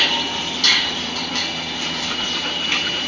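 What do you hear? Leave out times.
Dogs drinking from a steel water bowl.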